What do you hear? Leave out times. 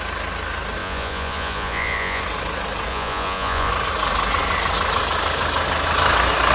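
YTO EF 804 tractor's diesel engine running with the throttle held at about 2000 rpm while the tractor drives in reverse first high gear.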